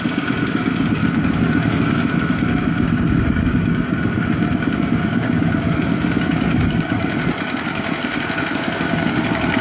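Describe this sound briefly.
Two-wheel walking tractor's single-cylinder diesel engine running under load as it pulls a loaded trailer through mud.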